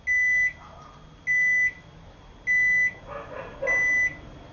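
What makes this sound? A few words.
washing machine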